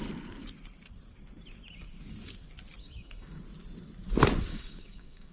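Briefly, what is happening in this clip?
Steady high-pitched insect chorus, with a few sharp clicks and knocks over it.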